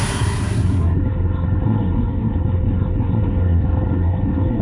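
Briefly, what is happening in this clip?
A commuter train running past at a level crossing, a rumble with a thin high tone slowly rising.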